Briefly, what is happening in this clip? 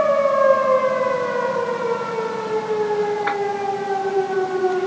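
Fire siren holding one steady pitch.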